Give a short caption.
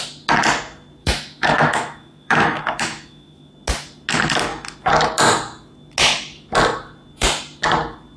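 Squares of dark chocolate being snapped off a bar by hand over a bowl.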